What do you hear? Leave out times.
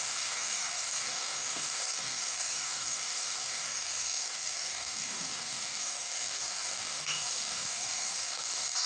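Spices mixed with water sizzling in hot oil in a steel kadhai just after being poured in. The sizzle eases slowly.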